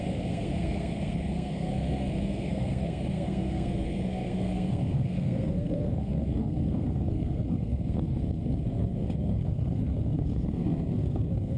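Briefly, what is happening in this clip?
Cessna 310R's twin six-cylinder engines heard from inside the cabin, droning steadily at low power on short final, the pitch easing slightly down.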